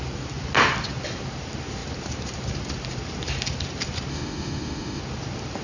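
Plastic cap of a lip balm tube pulled off with a single sharp click about half a second in, followed by faint small clicks from handling the tube.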